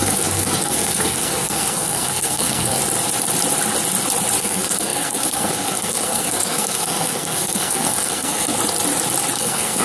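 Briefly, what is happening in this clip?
Steady heavy rain falling, with scattered sharper drop impacts.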